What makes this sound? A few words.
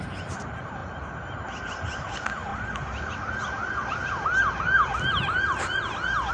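siren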